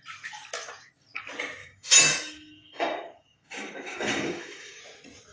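Kitchen utensils and dishes being handled: scattered clinks and knocks, with one sharp, loud clatter about one and a half seconds in that rings briefly, then a stretch of scraping.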